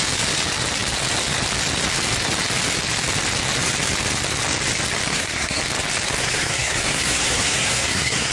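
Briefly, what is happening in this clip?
String firecrackers going off in a dense, unbroken crackle of rapid small bangs.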